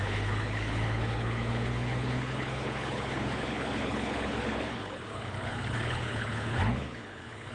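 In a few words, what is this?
diesel engine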